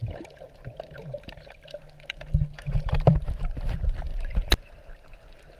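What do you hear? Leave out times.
Underwater sound picked up by a GoPro in its waterproof housing while snorkeling: muffled water noise with bubbling and irregular low thumps.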